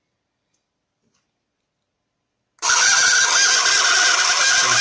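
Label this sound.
electric motor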